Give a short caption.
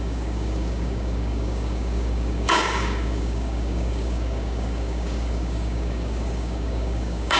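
Two sharp strikes of a dead-blow hammer on a steel stroker crankshaft sitting in its main bearings.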